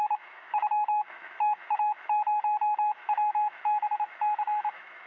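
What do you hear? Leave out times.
Morse-code style beeps: a single steady tone keyed on and off in quick runs of short and longer beeps, with a thin, radio-like sound.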